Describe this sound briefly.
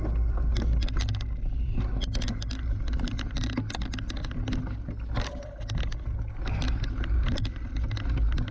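Mountain bike ridden fast along a dirt forest singletrack, heard from a camera mounted on the bike. Tyre and wind rumble on the microphone carries on throughout, with frequent sharp clicks and rattles from the bike jolting over the rough trail.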